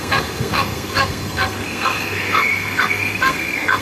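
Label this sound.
goose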